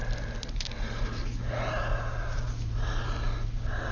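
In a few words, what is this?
breathing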